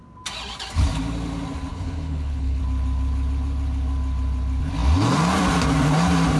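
Dodge Ram SRT-10's 8.3-litre Viper V10 starting about a second in and settling into a steady idle. About five seconds in it is revved once, the pitch rising, holding briefly and falling back near the end.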